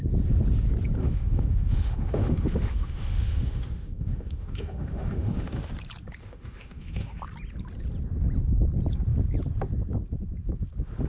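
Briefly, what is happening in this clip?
Water sloshing and splashing against a plastic kayak's hull as a queenfish is held in the water on lip grips to be revived. Scattered clicks and knocks of handling come first.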